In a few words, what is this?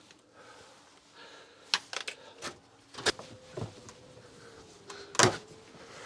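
knocks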